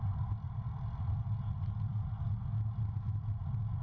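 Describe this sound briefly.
Wind buffeting the microphone of a camera mounted on a moving road bicycle: a loud, steady low rumble mixed with tyre noise on the road, with a few brief swells of higher noise.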